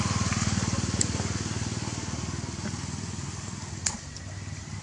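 A small engine running with a fast, even low pulse, gradually growing fainter, with a sharp click about four seconds in.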